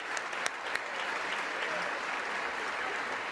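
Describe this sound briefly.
Large audience of members of Congress giving a standing ovation: sustained, dense applause of many hands clapping, with faint voices underneath.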